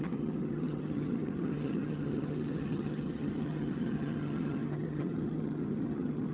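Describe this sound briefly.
JCB 3DX backhoe loader's diesel engine running steadily under working load as the backhoe arm digs.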